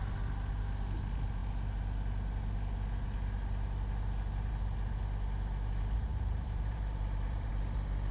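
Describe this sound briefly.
Diesel engine of a Kioti compact tractor running as it moves and works its front loader, with a steady low engine hum throughout.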